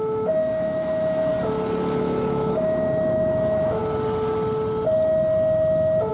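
Railway level-crossing warning alarm sounding a steady two-tone hi-lo, each tone held about a second, warning that a train is approaching.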